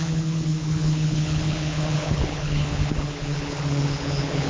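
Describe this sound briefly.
Electric motors and propellers of a camera drone humming steadily, heard from its own on-board microphone, the pitch shifting slightly as it adjusts its hover.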